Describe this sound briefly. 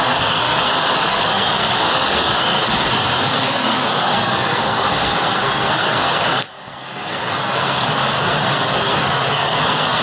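HO scale model freight train running along the track: a steady rolling noise from the wheels and locomotive motor.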